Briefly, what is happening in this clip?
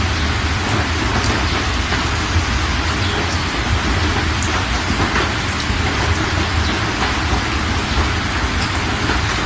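Heavy rain hitting a moving car's windscreen and roof, heard from inside the cabin: a steady hiss dotted with the ticks of single drops striking the glass, over a constant low rumble from the car on the wet road.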